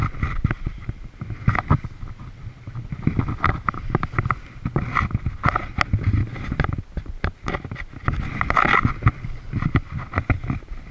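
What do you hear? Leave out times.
Hiker's boots and knees crunching and kicking into deep snow on a steep climb, with clothing rubbing against a chest-mounted camera: irregular scuffs and knocks over a low rumble.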